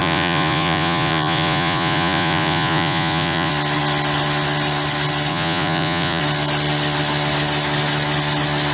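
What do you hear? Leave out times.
Small electric motor running steadily and spinning a homemade magnet-and-coil generator, giving a constant, even hum.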